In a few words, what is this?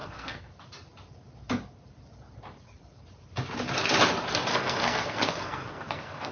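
plastic bag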